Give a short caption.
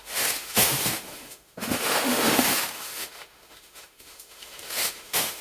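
Crumpled paper stuffing rustling and crinkling in several irregular bursts as it is pulled out of a new tote bag by hand.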